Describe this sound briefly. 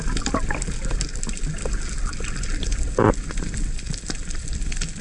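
Underwater sound as picked up by a diver's camera over a coral reef.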